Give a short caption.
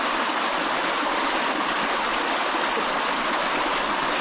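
Fast-flowing river water rushing steadily over stones.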